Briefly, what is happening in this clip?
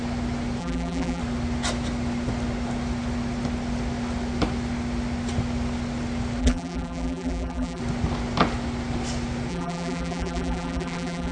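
A steady machine hum, like a fan or cooling unit running, holds one constant tone. Over it come a few faint clicks and knocks from knife and hand work on a plastic cutting board.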